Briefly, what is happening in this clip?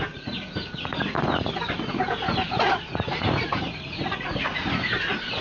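A flock of chickens clucking quietly, with a few sharp clicks or taps scattered through.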